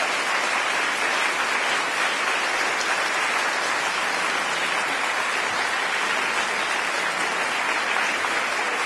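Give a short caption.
Concert audience applauding, breaking out the moment the final note of the piece dies away and continuing at an even level.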